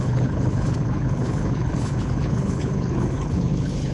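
An engine running steadily at idle, a constant low drone that does not rise or fall.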